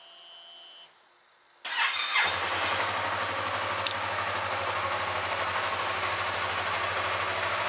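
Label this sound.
motorcycle engine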